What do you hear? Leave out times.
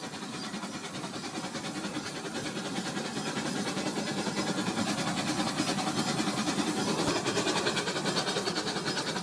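Battery-powered toy train running on plastic track, its motor whirring and wheels clattering in a rapid, even rhythm.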